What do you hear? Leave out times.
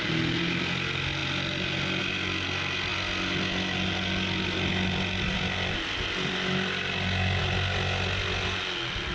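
Corded electric jigsaw cutting a curved profile through a wooden board, the motor running steadily with the blade rasping through the wood.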